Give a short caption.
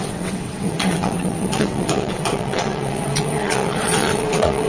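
Close-up eating of pani puri: chewing, with crisp puri shells crunching and wet mouth clicks, heard through a clip-on microphone.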